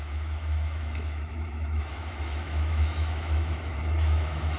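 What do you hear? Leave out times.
WDP4D diesel locomotive approaching and passing.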